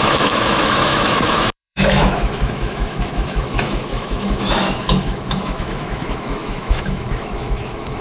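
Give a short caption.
Liquid cooking in a stew pot on the stove.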